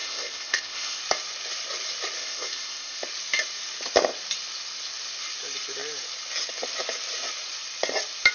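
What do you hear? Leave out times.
Spice paste sizzling in hot oil in a metal pot, with a steady hiss, while a spatula stirs it and scrapes and clicks against the pot many times.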